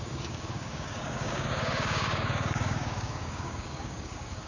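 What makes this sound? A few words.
vehicle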